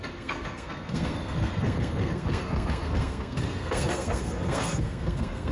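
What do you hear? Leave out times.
Streetcar wheels clattering over the rails.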